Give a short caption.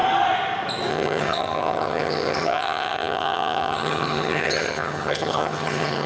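Basketball bouncing on a hardwood gym court during play, with players' voices calling out, all echoing in a large gym hall.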